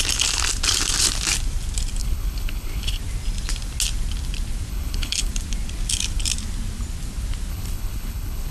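Handling of a small plastic survival multi-tool: rustling and crinkling for about a second and a half, then one sharp click about three and a half seconds in, followed by a few fainter clicks and rustles.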